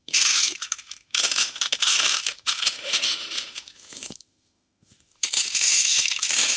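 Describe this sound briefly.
Plastic toy trains and track handled close to the microphone.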